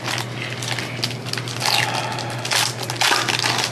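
Trading-card pack wrappers crinkling and crackling as card packs are torn open and handled, with a few sharper crackles about two and three seconds in.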